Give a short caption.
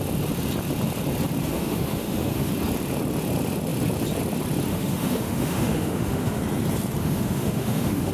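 Motorcycle engine running steadily while riding, heard from on the bike, with a constant rush of road and wind noise over it.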